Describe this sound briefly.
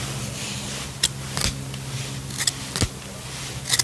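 Trading cards being handled and sorted by hand: several short, sharp clicks of card edges and stock.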